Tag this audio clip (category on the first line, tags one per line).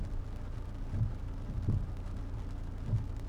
Soundscapes > Nature
autumn
car
field-recording
glass
nature
rain
raining
water
weather
window
windscreen
windshield
wipers